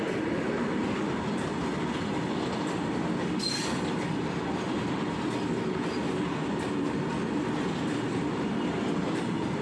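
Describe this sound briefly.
Goods train's loaded open wagons rolling past at close range: a steady rumble and rattle of wheels on rail, with a few brief high squeals scattered through.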